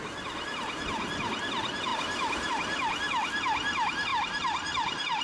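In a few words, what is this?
police siren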